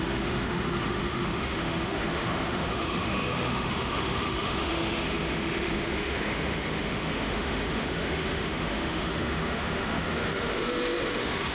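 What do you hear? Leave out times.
Car engine and road noise of a moving car in city traffic, with motorcycles running alongside.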